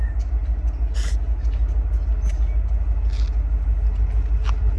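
Steady low rumble of wind buffeting the microphone, with a few faint clicks and knocks.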